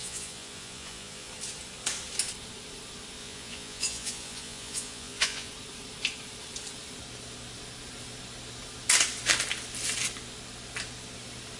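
Scattered light clicks and taps as frozen raspberries are picked from a bowl and set by hand into batter in a metal mini-muffin tin, with a busier cluster of clatters a little past the middle.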